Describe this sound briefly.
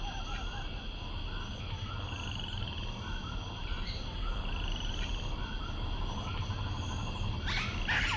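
Forest animal chorus of frogs and birds.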